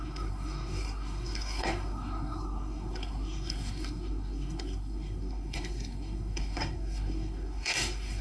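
Scattered sharp clicks and knocks of sliced vegetables and a plate against an aluminium pressure cooker as they are tipped in by hand, about five in all, the loudest near the end.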